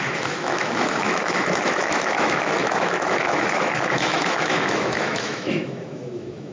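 Members of parliament applauding in the assembly chamber, a dense patter of many hands that fades away about six seconds in.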